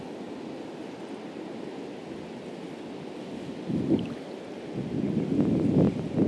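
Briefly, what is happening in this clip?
Sea surf washing on a beach, with gusts of wind buffeting the microphone.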